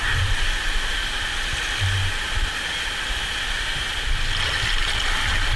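Rushing river water around a raft, a steady hiss with a low rumble underneath.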